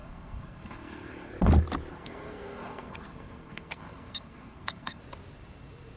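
A single loud thump with some rumbling handling noise about two seconds in, followed by a few faint clicks: the Syma X8 quadcopter's on-board camera being handled or set down, its motors not running.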